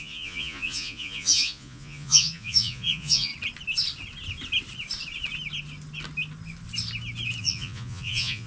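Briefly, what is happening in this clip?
A brood of ten-day-old broiler chicks peeping without pause, many short high chirps overlapping, with frequent sharp taps scattered through it.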